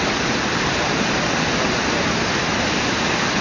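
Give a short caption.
Steady rush of water pouring over Brooks Falls and through the white-water rapids below it.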